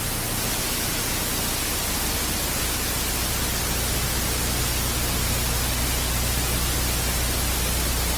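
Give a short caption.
Four Europrop TP400 turboprop engines of an Airbus A400M running as it taxis.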